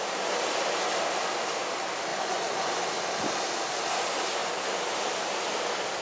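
Steady wash of small waves breaking on a sandy beach, with a single sharp click near the end.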